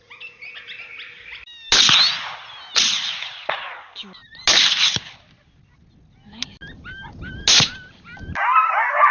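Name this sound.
rifle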